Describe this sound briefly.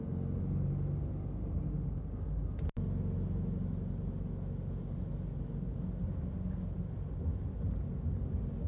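Coach bus heard from inside the passenger cabin.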